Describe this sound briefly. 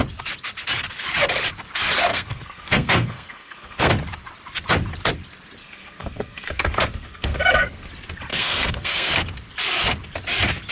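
Irregular knocks, bangs and scrapes of timber being handled and fixed while putting up wooden posts, some blows in quick clusters. A steady high hum runs in the background.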